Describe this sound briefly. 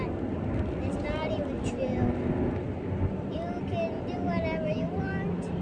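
A young child singing in a high, wavering voice with the words indistinct, over a steady low rumble.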